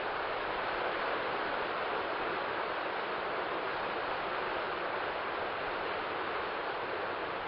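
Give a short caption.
Surf on a shallow sandy beach: low waves breaking and washing up the sand, heard as a steady, even rush of water with no single breaker standing out.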